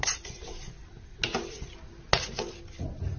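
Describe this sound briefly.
Metal ladle clinking and scraping against a stainless steel pot while stirring cubed potatoes in water: a string of irregular, short metallic knocks with a little ringing.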